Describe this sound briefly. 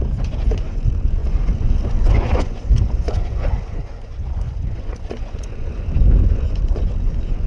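Mountain bike riding fast down a dusty dirt trail: wind buffeting the camera microphone over the tyres rolling on loose dirt, with frequent knocks and rattles as the bike, a Yeti SB6 full-suspension, takes bumps.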